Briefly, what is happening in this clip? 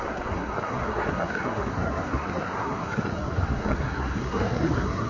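Wind buffeting the microphone of an e-bike in motion, a steady noisy rumble strongest in the low end.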